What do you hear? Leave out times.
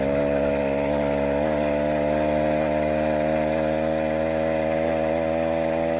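Stock two-stroke engine of a motorized bicycle under way.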